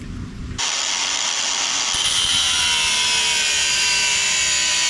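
Angle grinder's cut-off disc cutting through a 6 mm stainless steel threaded rod clamped in a vise, starting abruptly about a second in and running steadily, its pitch sinking slowly as the disc bites into the steel.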